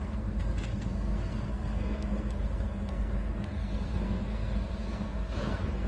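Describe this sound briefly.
A lathe running, turning the heavy strut barrel slowly so the dial indicator can read the bore's runout.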